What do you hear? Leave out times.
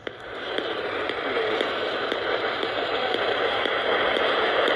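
AM radio tuned to 1020 kHz giving out hiss and static.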